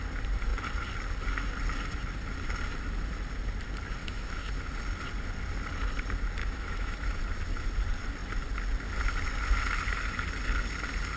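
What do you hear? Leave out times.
Skis sliding over packed snow with a steady hiss that swells a little mid-way, over a low rumble of wind on the microphone.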